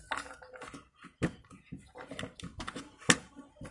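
Large plastic toy building blocks clacking and knocking together as they are handled and pressed onto a stack. A few sharp clacks stand out, the loudest about one and a half seconds in and just after three seconds.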